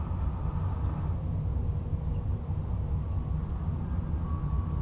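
Breath blown into a jute bird's-nest tinder bundle holding a smoldering punk-wood ember, coaxing the ember toward flame, over a steady low rumble.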